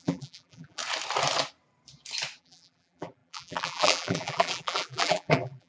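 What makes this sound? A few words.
card pack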